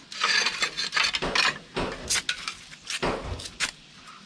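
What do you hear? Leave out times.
Fired clay roof tiles knocking, clinking and scraping against one another as they are lifted off a stack and handled, in a series of irregular sharp knocks.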